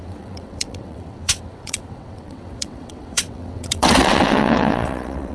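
Toy pistols firing: a string of sharp single cracks at uneven intervals. About four seconds in, one gun lets out a sudden loud rushing spray that fades away over about a second.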